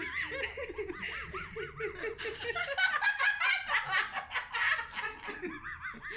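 A woman laughing in a long run of giggles lasting several seconds.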